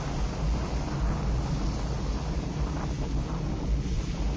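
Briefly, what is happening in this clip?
Steady rush of wind on an action camera's microphone while riding, over road noise and a low steady hum.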